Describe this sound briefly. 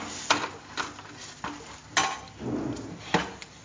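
Steel utensils knocking against iron tawas.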